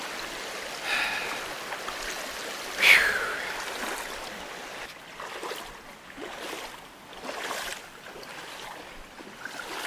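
Small mountain creek running over rocks, with scattered splashes of feet wading through the shallows. A short falling sound stands out about three seconds in.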